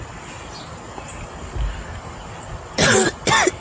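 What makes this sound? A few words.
dog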